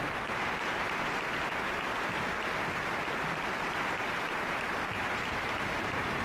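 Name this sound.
applause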